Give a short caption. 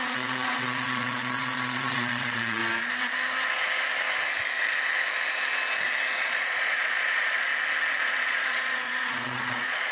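Small mains-powered rotary tool running at high speed as its cutter works into brass inlay, a steady high whine.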